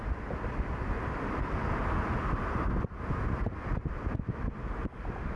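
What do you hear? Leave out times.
Steady road and engine noise of a taxi driving at speed, heard from inside the cab.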